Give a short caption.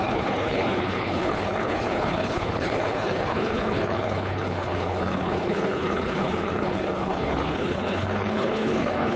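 Orion 05.501 diesel transit bus running, with steady engine and road noise.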